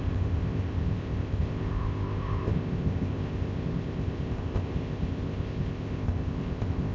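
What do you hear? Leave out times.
Steady car road noise heard from inside the cabin: engine and tyres running on a wet highway, a low even rumble with a faint steady tone above it.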